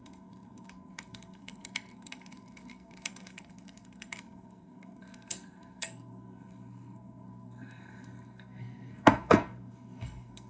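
Glass mixing bowl being tipped to pour pumpkin pie filling into a pie crust, with faint scattered clicks and taps. About nine seconds in come two loud knocks close together, then a softer one, as the glass bowl is set down on the countertop.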